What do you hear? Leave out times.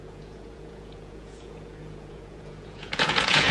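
A few clicks and knocks.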